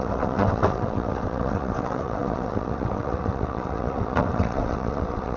Unnamed Road, Hameln, Germany - BROKEN STONES (On The Assembly Line)
I came as close as possible to the assembly line, which transported broken stones from the lakes. Sounds of stones in movement passing through the filtering machine to its destination I found it attractive so I put the camera some centimeters away from the highest stone.